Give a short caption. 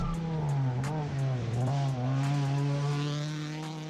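Rally car engine revving hard on a gravel stage, its pitch rising and falling with throttle and gear changes.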